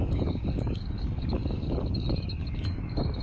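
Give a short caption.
Spinning reel's drag buzzing and gears clicking in repeated bursts while a large fish is fought on a heavily bent rod.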